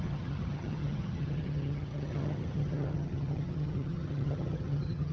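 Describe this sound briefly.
Motor scooter engines in city traffic, a steady low rumble.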